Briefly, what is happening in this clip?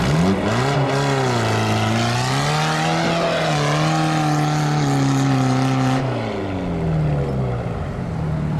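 Engines of modified off-road 4x4 trial vehicles revving hard, pitch rising and falling over and over as they claw up steep sand banks, several vehicles one after another.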